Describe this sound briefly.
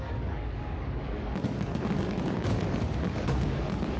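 Fireworks display: a continuous rumble of booms and crackling bursts.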